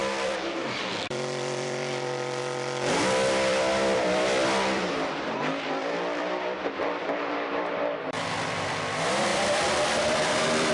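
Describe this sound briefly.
Pro Mod drag-car V8 engines at high revs in several short clips that cut abruptly from one to the next, the note climbing, holding and falling off. In the first clip the rear tyres spin in a smoky burnout.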